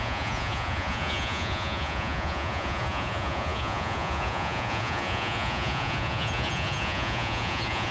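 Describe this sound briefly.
A large murmuration flock of small birds calling all at once, a dense constant chatter that swells and eases.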